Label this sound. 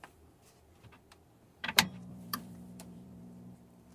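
soldering station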